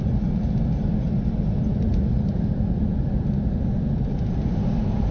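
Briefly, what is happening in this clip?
Semi-truck diesel engine and road noise heard from inside the cab while driving, a steady low rumble.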